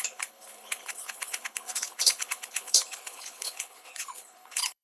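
Kitchen knife chopping slices of banana stem into small pieces on a wooden cutting board: quick, irregular knocks of the blade against the board, cutting off suddenly near the end.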